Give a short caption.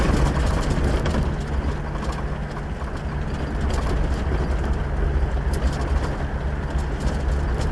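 A vehicle's engine running with road noise while driving off-road.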